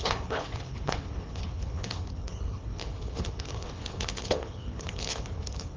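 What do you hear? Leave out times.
A cat pawing and shoving a plastic ball-track toy on a blanket.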